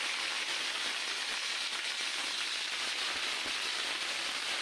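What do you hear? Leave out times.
Hot cooking oil crackling and popping in a steel wok.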